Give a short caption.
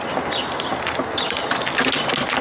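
A gray squirrel handling peanuts on a wooden feeder post close to the microphone.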